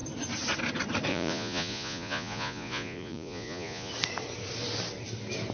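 An Australian Shepherd panting steadily, with faint scattered clicks and one sharp tick a little over three and a half seconds in.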